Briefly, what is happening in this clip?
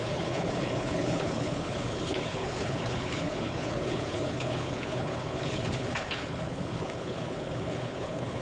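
Steady mechanical hum and rumble of bakery equipment running, with a few light clicks and knocks from the wooden bread peel working on the oven floor.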